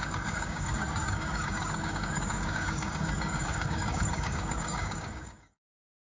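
New Holland TK4050 crawler tractor's diesel engine running steadily as the tracked tractor drives along. The sound fades quickly and cuts to silence near the end.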